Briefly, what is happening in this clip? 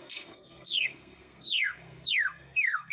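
White-rumped shama (murai batu) singing: a loud, varied run of clear whistles, fast downward-sweeping notes and rapid rattling trills.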